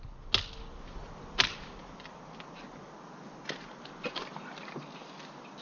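Footsteps on flattened cardboard and debris: two sharper knocks about a half and one and a half seconds in, then lighter scattered steps and clicks.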